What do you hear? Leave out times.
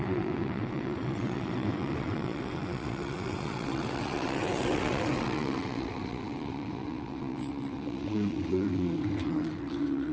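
Jet airliner flying low overhead.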